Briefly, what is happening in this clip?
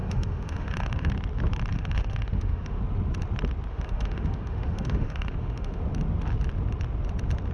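Wind buffeting the microphone on a moving ride: a steady low rumble with many small clicks and rattles throughout.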